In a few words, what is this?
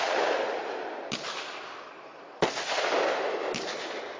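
fireworks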